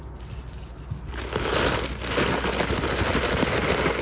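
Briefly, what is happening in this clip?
Potting soil being poured and handled around a plant in a pot during repotting.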